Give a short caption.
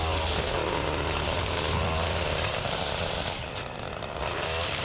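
String trimmer's small engine running and cutting grass.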